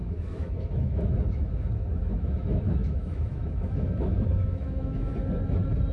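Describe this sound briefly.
Interior of a narrow-gauge (762 mm) Yokkaichi Asunarou Railway electric railcar running along the line: a steady rumble of wheels and body with scattered clicks over the rail joints.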